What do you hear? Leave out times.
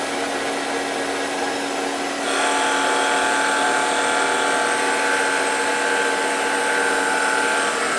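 CNC-converted wood lathe running with its cutter taking a pass on a spinning wooden spindle blank, cutting wood.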